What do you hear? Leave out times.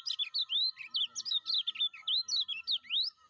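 Kecial kuning (lemon-bellied white-eye) singing.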